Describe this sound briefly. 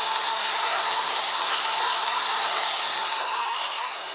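Corded electric drill running at full speed with a long bit chucked loosely so it has play and vibrates.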